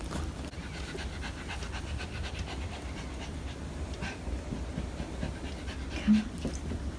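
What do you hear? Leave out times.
Small dog panting softly.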